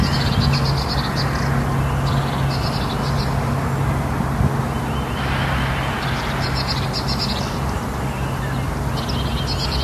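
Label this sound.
bird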